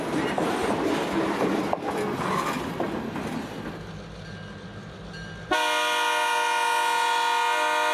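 Freight cars rolling past with wheel clatter on the rails. After a quieter stretch, about five and a half seconds in, the air horn of an approaching EMD GP38-2 diesel locomotive sounds one long, steady chord.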